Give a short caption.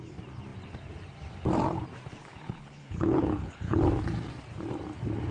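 African lion growling in a few short, loud outbursts while Cape buffalo charge it.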